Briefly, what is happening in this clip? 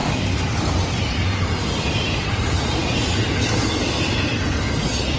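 Double-stack intermodal well cars rolling past on steel wheels and rail, making a steady, deep rumble.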